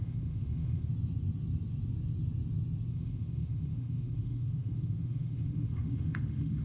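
Steady low rumble with a door latch clicking as a closet door is opened by its knob just at the start, and another sharp click a little before the end.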